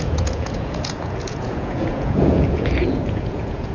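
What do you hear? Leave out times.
Stray cat chewing canned wet food close up: rapid wet smacking and clicking of its jaws and tongue.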